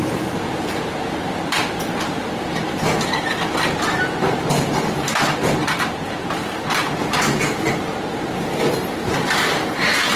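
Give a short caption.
Hard plastic toy-car track pieces and a track launcher clacking and scraping as they are handled and fitted together on a tiled floor, a run of irregular knocks and clicks over a steady background hum.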